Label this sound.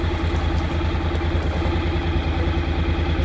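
motorcycle engine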